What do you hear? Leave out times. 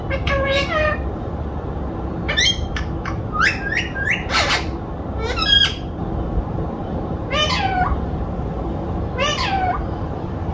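Green parakeet giving a string of about ten short squawking calls and chatter, many sliding down in pitch, in irregular bursts with short pauses between.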